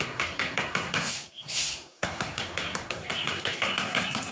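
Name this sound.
trowel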